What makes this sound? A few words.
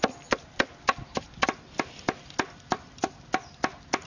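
cleaver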